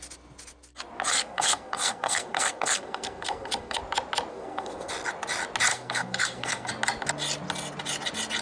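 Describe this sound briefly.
Hand sanding a red-painted wooden panel of an old coffee grinder, with back-and-forth rubbing strokes.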